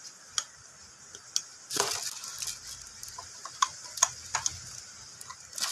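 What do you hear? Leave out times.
Clear plastic wrapping crinkling and small plastic parts clicking and ticking while a dark filter glass is fitted into a black plastic welding face shield.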